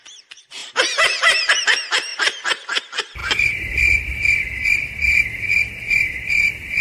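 High-pitched giggling in quick runs of short rising-and-falling notes, loudest about a second in. About three seconds in, a steady high cricket-like chirping takes over, pulsing two or three times a second over a low hum.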